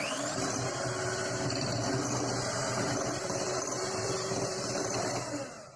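Electric hand mixer switched on at high speed, its motor whining up in pitch as it spins up, then running steadily as its beaters whip cream toward stiff peaks. It winds down and stops near the end.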